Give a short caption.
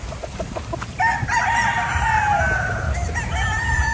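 Gamefowl roosters crowing.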